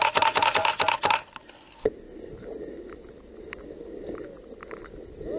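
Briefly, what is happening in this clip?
Footsteps crunching and rustling through thick dry fallen leaves and brush, with scattered small clicks of twigs and gear.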